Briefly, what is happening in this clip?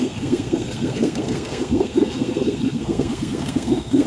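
Nile tilapia fingerlings splashing and flapping as handfuls are moved from a wet hand net into a plastic bag of water: a fast, irregular run of small wet splashes.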